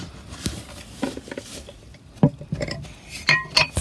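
Hens pecking at their feeder and straw bedding: a soft rustle, then a few sharp taps and clinks in the second half, the loudest two close together near the end.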